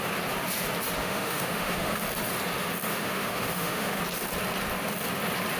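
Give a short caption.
Stick (shielded metal arc) welding on square steel tubing: the electrode's arc sizzles and crackles steadily, with frequent sharp pops, over a low steady hum.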